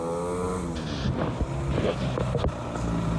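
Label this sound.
engine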